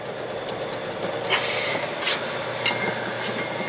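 Metal clicking and knocking as a PTO driveline yoke is worked onto a Versatile 260 tractor's PTO shaft. A quick run of clicks is followed by two sharp knocks and a brief squeak, over a steady background noise.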